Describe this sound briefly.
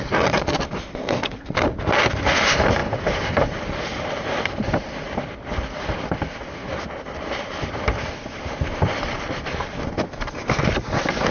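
Crackling and irregular clicking of plastic wrap and cardboard hobby boxes being handled, with a few sharper snaps.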